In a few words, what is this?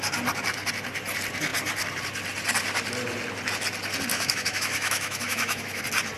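sandpaper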